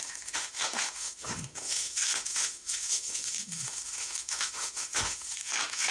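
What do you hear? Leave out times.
Bubble wrap and plastic packaging crinkling and rustling in irregular crackles as it is pulled off a phone by hand.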